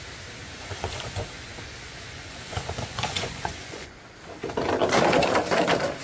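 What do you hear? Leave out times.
An irregular series of short knocks and scraping sounds over a steady faint hiss.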